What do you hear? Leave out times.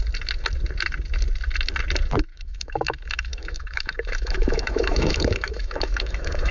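Underwater sound picked up by a camera moving among rocks.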